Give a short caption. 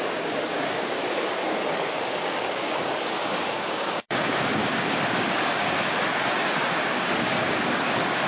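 River water rushing and churning between boulders in a steady roar.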